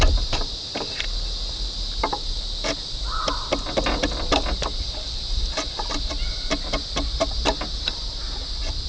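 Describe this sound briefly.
Steady high-pitched insect chirring.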